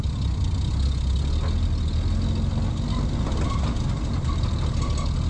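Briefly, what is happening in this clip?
Dodge M37 wrecker's straight-six engine running at low speed under load as the truck crawls over rock, its pitch drifting gently up and down.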